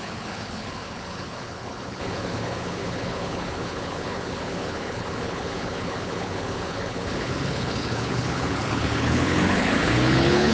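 Road traffic noise, with a car accelerating past about two-thirds of the way through, its engine rising in pitch and growing louder.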